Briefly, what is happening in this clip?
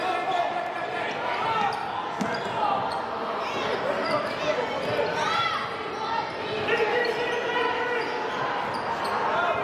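Basketball dribbled on a hardwood gym floor, with the steady overlapping chatter and calls of players and spectators filling a large hall.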